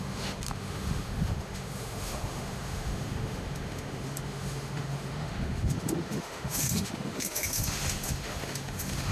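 Handheld-camera handling noise and faint movement over a steady low hum, with a short run of metallic clicks and jingles, like keys, about six to seven seconds in.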